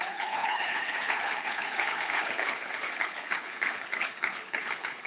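Audience applauding, with one voice holding a long cheer over the clapping during the first couple of seconds; the clapping thins out toward the end.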